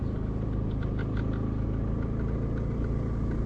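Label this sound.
motorcycle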